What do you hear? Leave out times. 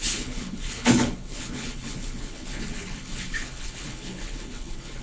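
Whiteboard being wiped clean by hand: steady rubbing strokes across the board.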